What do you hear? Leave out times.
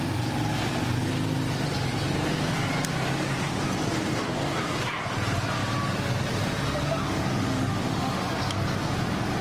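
A motor vehicle engine running steadily nearby.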